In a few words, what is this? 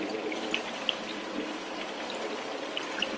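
water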